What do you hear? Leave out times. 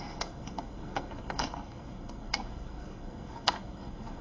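Irregular light clicks and ticks of a 3 mm Allen key and a small metal bracket knocking together as a spacer screw is turned.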